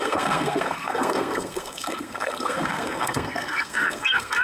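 Water lapping and knocking around a boat, then a run of short bird calls starting about three and a half seconds in.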